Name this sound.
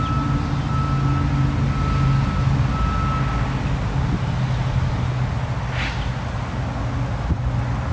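reversing vehicle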